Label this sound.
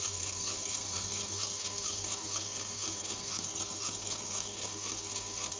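scraping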